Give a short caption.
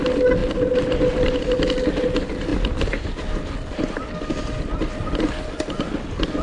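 Mountain bike riding down a muddy, rough singletrack: a continuous rattle and rumble of tyres, chain and suspension over the ground, with many small knocks.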